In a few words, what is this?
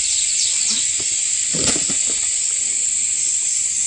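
insects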